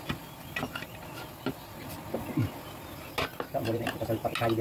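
Scattered sharp metallic clinks and taps as truck brake lining pieces and hand tools are handled and set down. The sharpest clink comes a little past halfway.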